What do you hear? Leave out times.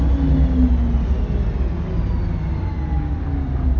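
City bus engine and drivetrain rumbling, heard from inside the bus, its pitch falling as the bus slows to a stop.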